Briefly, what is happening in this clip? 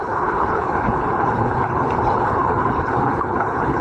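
Muffled underwater water noise heard through a submerged waterproof camera: a steady rushing gurgle that drops away briefly several times.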